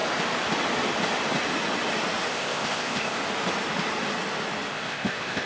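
Goods train wagons, converted motor car carrier coaches, rushing past at speed: a steady rush of wheels on rail.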